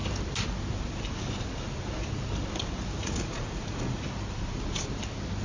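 A tortoise feeding on leaves: faint, scattered clicks of its bites, the sharpest about half a second in, over near silence.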